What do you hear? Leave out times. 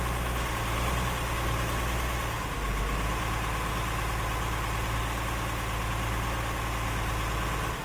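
Deutz DX tractor's air-cooled diesel engine running steadily under hydraulic load while the tipping cylinder lifts a dump trailer bed.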